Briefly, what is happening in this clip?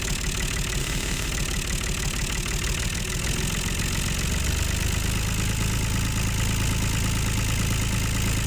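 Tractor engine running steadily.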